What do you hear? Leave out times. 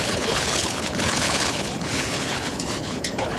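Plastic bag rustling as the last rice is shaken out of it into a pot of steaming water, over a steady soft hiss.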